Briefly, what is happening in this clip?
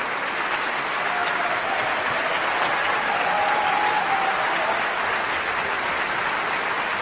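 Sustained applause from a concert-hall audience and the orchestra's players, holding at a steady level throughout.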